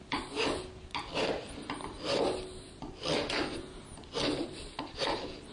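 Freshly sharpened 1/2-inch bench chisel paring slices off the end grain of a softwood board by hand: a quick run of short slicing strokes, each a brief rasp, showing the edge is sharp.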